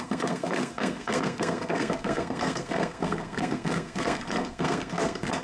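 Plastic compression fittings on a PVC irrigation tee being twisted and handled: a rapid, irregular run of small plastic clicks and rattles as a fitting is turned on its thread.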